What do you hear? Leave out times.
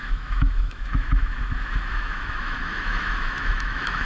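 Sled runners sliding fast over a packed snow track: a steady hiss with frequent low thumps and knocks from bumps and wind buffeting on the camera.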